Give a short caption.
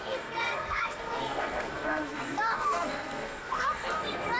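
Children's voices chattering and calling out in the background, high-pitched and excited, with no clear words.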